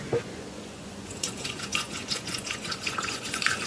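Water poured from a plastic bottle into a glass carafe: faint splashing and dripping that becomes busier about one and a half seconds in.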